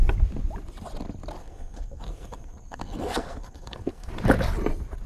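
Cloth rustling and scraping right against the microphone, with scattered clicks and knocks that grow louder near the end: a fishing shirt brushing the camera as the angler twists round in his kayak seat.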